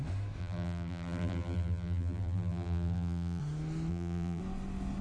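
Renault Duster's engine revving at full throttle as it climbs a steep sand hill. The pitch dips briefly twice in the first two seconds, then rises steadily and holds high, over the hiss of tyres in sand.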